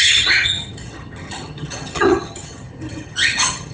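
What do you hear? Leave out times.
Cockatiels squawking harshly.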